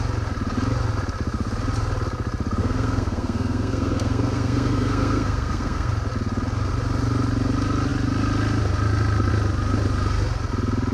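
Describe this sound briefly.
Suzuki DR-Z400's single-cylinder four-stroke engine running under way on a dirt trail. Its pitch rises and falls over and over as the throttle opens and closes.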